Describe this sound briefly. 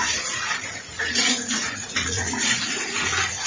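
Kitchen tap running onto a stainless steel bowl as it is rinsed by hand, water splashing and drumming on the metal.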